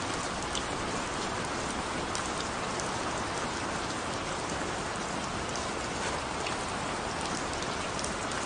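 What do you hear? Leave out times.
Steady gentle rain: an even hiss with scattered individual drops ticking through it.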